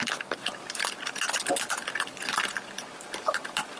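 Cardboard packaging of a gimbal stabilizer being handled: a box slid out of its sleeve and fiddled with, making a run of small clicks, taps and rustles.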